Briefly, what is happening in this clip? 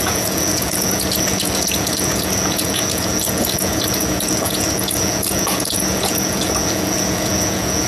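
An opossum eating from a bowl of fruit and greens.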